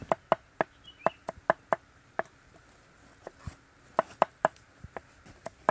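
Cleaver mincing garlic on a wooden chopping block: sharp knocks of the blade on the wood, several a second, easing off briefly midway and then picking up again.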